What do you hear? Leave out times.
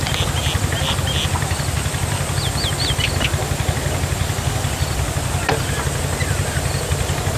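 Countryside ambience: small birds chirping on and off over a steady low rumble, with a few sharp clicks.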